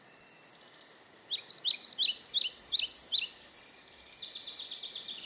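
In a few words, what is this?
bird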